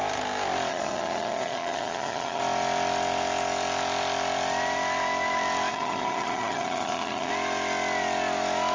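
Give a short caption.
Chevy big-block V8 pickup engine revving hard in a burnout.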